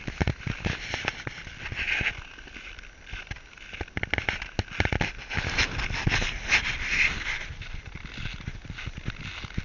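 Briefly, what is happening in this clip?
Footsteps on frozen, hard-packed snow, with a pulk sled being dragged over the snow: a steady hiss under an irregular run of short crunching sounds.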